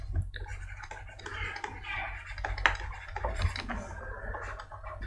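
Irregular light clicks and taps from handwriting on a computer whiteboard program with a pointing device, over a low steady hum.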